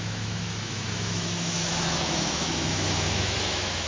cars driving on wet suburban street with ambience.